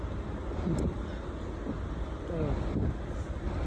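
Steady low rumble of buses and road traffic at a bus stop, with a short voice fragment a little past halfway and a single click about a second in.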